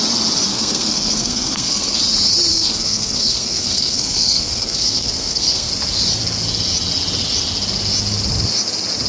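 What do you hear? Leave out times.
A chorus of cicadas buzzing steadily at a high pitch.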